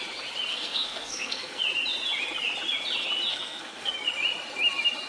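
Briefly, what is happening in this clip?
A chorus of many small birds chirping and twittering in quick short notes over a steady hush of flowing water.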